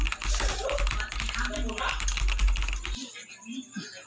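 Rapid crackling and clicking with a low rumble as a large plastic water jug is gripped, lifted and shifted. It cuts off suddenly about three seconds in.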